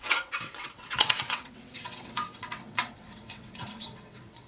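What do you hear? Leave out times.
Irregular metallic clicks, taps and clinks as the brass parts of a small model steam boiler are handled and fitted back together by hand.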